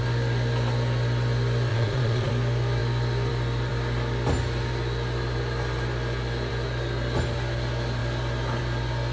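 Electric motor of a homemade freight lift running as the lift car climbs, a steady low hum with two light clicks about four and a half and seven and a half seconds in.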